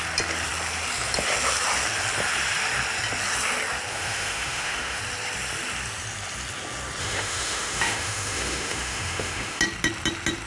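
Camel meat sizzling in a pot with a steady hiss as the water it has released boils off. Near the end, a quick run of sharp clicks, about five or six a second, as a spoon knocks against the pot while stirring.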